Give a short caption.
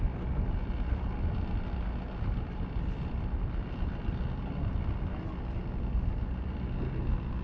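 Steady low rumble.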